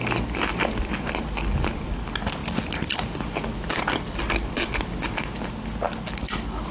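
A person chewing food with the mouth full: a steady run of short, wet mouth clicks and smacks, with one sharper click about six and a half seconds in.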